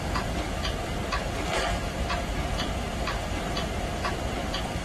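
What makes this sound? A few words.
ticking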